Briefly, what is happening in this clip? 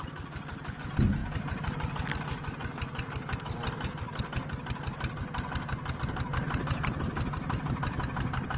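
Small farm tractor's engine running with a fast, even beat as it pulls a disc plough through the soil.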